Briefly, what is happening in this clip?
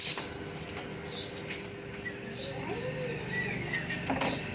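Light knocks and scraping as a large painted wooden bed panel is handled and carried.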